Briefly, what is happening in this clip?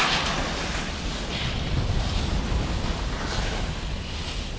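Doppelmayr detachable chairlift with DS grips, heard from a riding chair: a steady low rumble with wind on the microphone.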